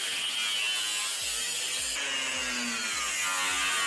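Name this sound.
angle grinder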